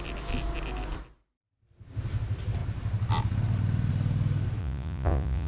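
Motor vehicle engine running with a steady low hum. It follows a brief cut to silence about one and a half seconds in.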